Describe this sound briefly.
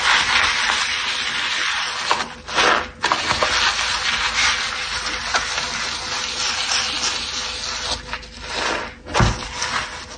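Soapy sponge scrubbing a sink: a soft, steady rubbing and squishing of thick suds.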